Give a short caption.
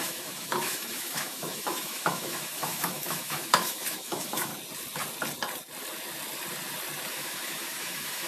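Wooden spatula stirring grated carrots in a stainless steel pan, scraping and tapping against the metal.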